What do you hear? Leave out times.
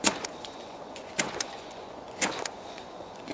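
Mora Bushcraft knife blade shaving curls off a wooden peg.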